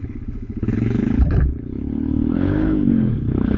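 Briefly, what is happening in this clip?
Quad bike (ATV) engine running while riding a dirt trail.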